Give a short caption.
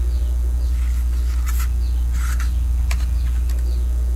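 Steady low electrical hum, with faint crinkling and a few light clicks as gloved hands pick up a RAM module from its bag.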